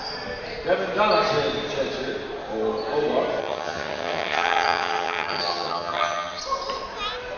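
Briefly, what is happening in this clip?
Basketball game in a gym: the ball bouncing on the hardwood court, with scattered sharp knocks, under indistinct voices of players and spectators echoing in the large hall.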